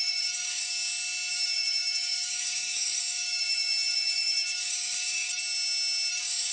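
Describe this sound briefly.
Belt grinder running steadily with a high whine made of several fixed tones, used to sharpen the edge of a carbon-steel chef knife.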